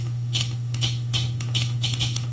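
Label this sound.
TV remote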